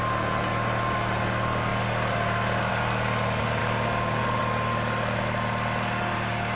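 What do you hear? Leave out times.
Zero-turn riding mower's engine running steadily as the mower drives and turns, with a higher whine that comes and goes over the hum.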